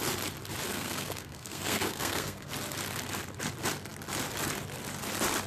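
White plastic courier mailer bag crinkling and rustling as it is handled, in irregular bursts, loudest about one and a half seconds in and again near the end.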